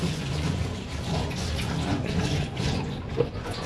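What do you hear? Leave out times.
Kitchen tap running into a stainless steel sink, the water splashing steadily as hands rinse under it, with one small knock late on.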